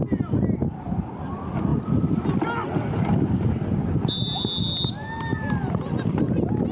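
Scattered shouting from players and spectators, with a referee's whistle blown once for under a second about halfway through. Drawn-out cries rise and fall right after it.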